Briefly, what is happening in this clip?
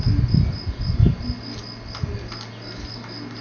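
Lock pick and tension wrench working the pins of a five-pin Vachette 2000 brass euro cylinder: scattered faint sharp metallic clicks.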